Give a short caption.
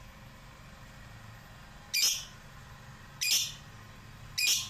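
Lovebird, a blue masked lovebird, calling.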